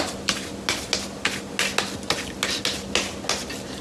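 Oiled hands patting a ball of mashed potato flat into a small patty: a steady run of short, moist slaps, about three a second.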